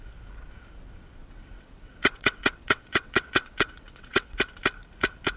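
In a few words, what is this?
paintball marker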